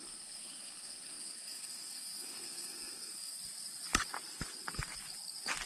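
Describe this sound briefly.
Steady high-pitched drone of insects in dry forest.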